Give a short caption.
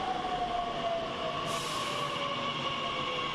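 Electric multiple-unit passenger train running past at low speed, with wheel and track rolling noise. Its traction-motor whine falls steadily in pitch as the train slows.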